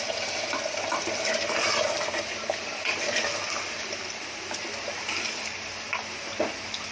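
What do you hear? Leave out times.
Wooden spatula stirring thick mutton curry in an aluminium pressure cooker: soft wet stirring with a few light knocks of the spatula against the pot.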